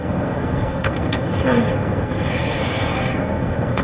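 A small wooden fidget flip-stick being tapped and flipped on a car's padded armrest: one sharp click just after the start and two softer ticks about a second in, over a steady car-cabin hum. A hiss lasting about a second comes in the middle.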